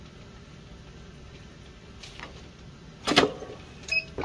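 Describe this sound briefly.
Scattered handling noises over a steady low hum.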